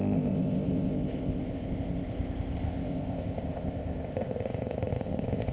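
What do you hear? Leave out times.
BMW R1200 GS boxer-twin engine running under way on a dirt and grass track, heard from on the bike.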